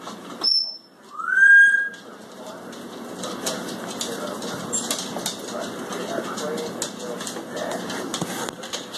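A short high chirp, then a louder rising whistle-like call about one and a half seconds in, followed by continuous crunching and clicking as a dog eats dry kibble at its bowl.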